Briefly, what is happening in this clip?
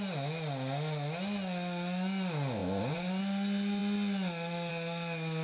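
Stihl MS 500i fuel-injected two-stroke chainsaw cutting through a log at full throttle, its pitch dipping again and again as the chain bites.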